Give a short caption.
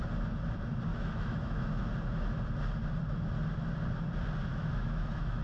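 Steady road and engine noise of a car driving at an even speed, heard from inside the cabin: a constant low rumble with tyre hiss that does not change.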